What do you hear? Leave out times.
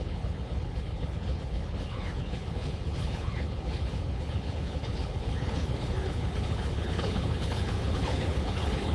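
Diesel locomotive engine running in a steady low rumble while shunting, growing gradually louder.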